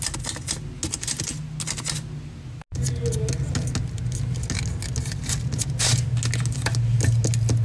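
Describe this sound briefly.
Fingers tapping, flicking and crinkling the paper and ribbon pieces of a fidget board: quick runs of light clicks and rustles, broken by several abrupt cuts, over a low steady hum.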